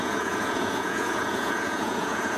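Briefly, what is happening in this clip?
Gas torch burner running steadily, a continuous rushing flame with a steady high whine, heating the anvil face before it is quenched to harden it.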